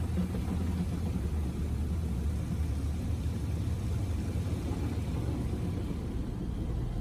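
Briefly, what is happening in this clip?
Automatic tunnel car wash heard from inside the car's cabin.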